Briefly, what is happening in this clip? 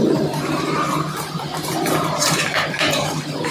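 Irregular small clicks and rustles of plastic wire connectors and cable bundles being handled and pushed together inside an electric scooter's deck, over a steady low hum.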